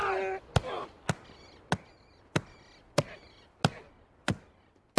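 Repeated blows of a beating, about nine sharp thumps at a steady pace of roughly one every two-thirds of a second. A short shout comes with the first blow.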